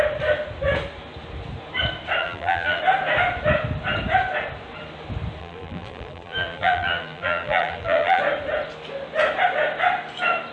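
A dog barking in quick runs of short barks, in four bouts with pauses between them.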